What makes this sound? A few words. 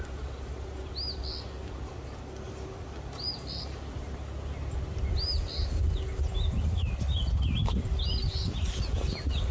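birds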